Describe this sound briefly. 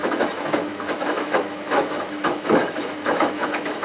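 Samsung Ecobubble WF1804WPU front-loading washing machine turning its drum: a steady motor hum with wet laundry tumbling, sloshing and thudding inside.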